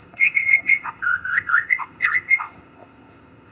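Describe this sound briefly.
Caged songbird singing whistled phrases of sliding notes and quick trills.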